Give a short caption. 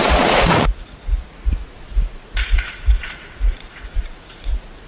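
Close-range automatic rifle fire.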